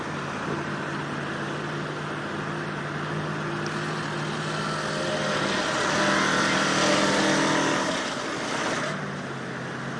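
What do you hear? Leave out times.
Old off-road truck's engine running steadily under load as it wades through a fast, deep river.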